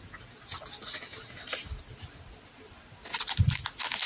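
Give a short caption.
Plastic sticker sheets and stationery packaging rustling and crinkling as they are handled.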